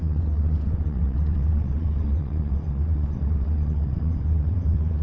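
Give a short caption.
Steady low rumble of outdoor background noise.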